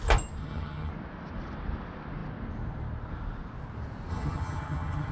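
Low, fluctuating background rumble of outdoor noise, with one sharp click just after the start.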